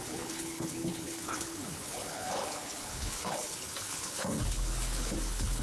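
Freshly chopped onion sizzling as it starts to fry in hot oil in a non-stick wok, with a spatula stirring and scraping through it in the second half.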